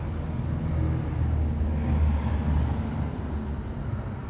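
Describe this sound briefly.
A motor vehicle driving past on the street.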